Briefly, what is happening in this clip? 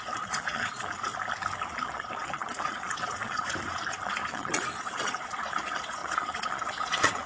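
Pork and potato curry bubbling in a pan on the stove: a steady wet simmer full of small pops.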